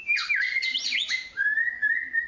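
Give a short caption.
White-rumped shama singing: a varied run of clear held whistles, sliding notes and quick high chirps.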